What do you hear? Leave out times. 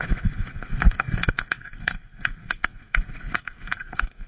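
Giant mountain bike riding fast down a rough dirt trail: tyres rumbling over the ground, with frequent irregular rattles and knocks as the bike hits bumps and roots.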